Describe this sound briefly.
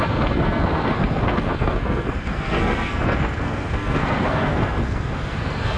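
Steady, loud vehicle noise with wind buffeting the microphone.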